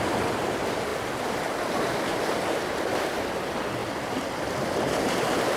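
Sea waves washing against the rocks of a jetty: a steady rushing wash that swells again about four and a half to five and a half seconds in.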